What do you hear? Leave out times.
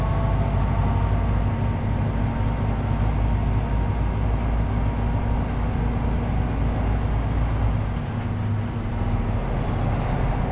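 DAF truck's diesel engine running at low road speed, heard inside the cab with steady road and running noise.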